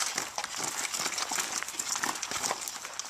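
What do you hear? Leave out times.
Horses' hooves clopping on a paved road.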